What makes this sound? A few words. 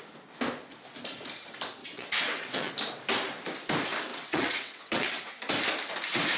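hammer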